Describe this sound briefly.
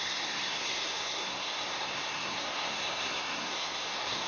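ASCO air-fuel brazing torch burning with a steady hissing flame on a copper pipe joint.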